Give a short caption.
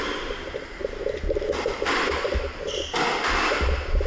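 A squash ball being struck with a racket and smacking off the court walls.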